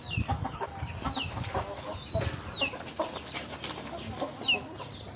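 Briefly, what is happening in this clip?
Chickens clucking close by.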